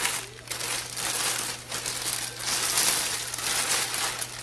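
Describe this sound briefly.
Thin plastic bags crinkling and rustling continuously as hands pull and crumple them off frozen croaker fish.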